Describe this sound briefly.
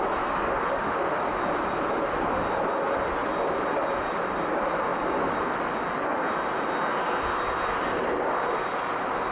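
Boeing 787-9 jet engines running at taxi power as the airliner rolls away: a steady rushing noise with a faint, steady high whine.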